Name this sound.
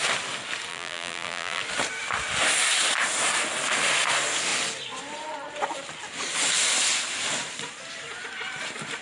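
chicken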